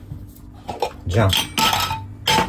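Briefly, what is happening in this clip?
Metal cutlery clattering and knocking against dishes as utensils are handled, in several bursts with short pauses.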